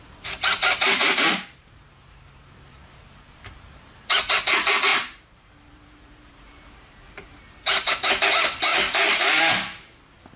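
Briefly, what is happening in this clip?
Cordless power driver running in four short bursts, driving the screws that fasten a subwoofer into a wooden enclosure.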